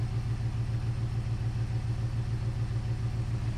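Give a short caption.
1958 Dodge Coronet Lancer's carbureted V8 idling steadily under an open hood, with a fast, even pulse. The engine is running poorly, and the owner traces it to plug wires that fire only intermittently or not at all.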